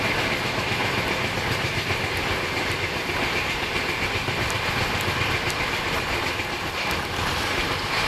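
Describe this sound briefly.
Jharkhand Swarna Jayanti Express coaches running at speed, heard from an open coach door: wheels clattering over the rail joints under a steady rush of air.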